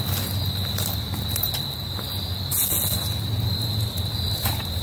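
Insects trilling in one steady, unbroken high tone, with a few crunches of footsteps in dry fallen leaves, the loudest about three seconds in.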